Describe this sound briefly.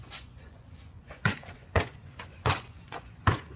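A basketball being dribbled.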